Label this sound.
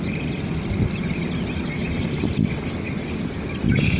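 birds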